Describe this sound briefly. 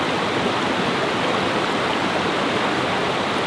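Steady rushing of a mountain river's flowing water, an even noise with no breaks.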